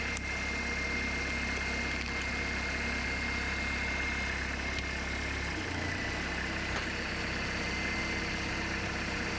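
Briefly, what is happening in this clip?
Homemade tractor engine running steadily while it drives a hydraulic log splitter, with a steady high whine above the engine. Wood creaks, cracks and splits as the ram forces a log through the wedge.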